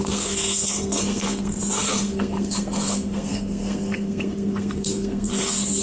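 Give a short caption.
Close-up chewing and biting of chicken curry and rice eaten by hand, with many short wet mouth clicks and smacks, over a steady low hum.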